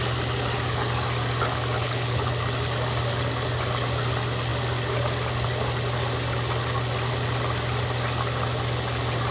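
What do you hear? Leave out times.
Steady low hum with an even hiss above it, unchanging in level.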